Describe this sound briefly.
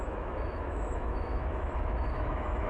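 Jet engines of a United Boeing 737 on final approach and flaring to land: a steady rumble and rush that grows slowly louder as the plane nears the runway.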